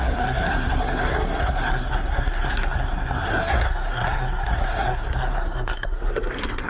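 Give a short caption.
Race boat's engine running steadily at speed, with rushing water and spray over it.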